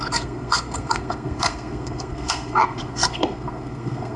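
Hobby knife blade carving a bevel into EPP foam, giving a run of small irregular crackling clicks, two or three a second, over a faint steady low hum.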